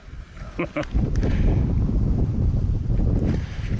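A short laugh, then wind buffeting the microphone with a loud low rumble for about two and a half seconds.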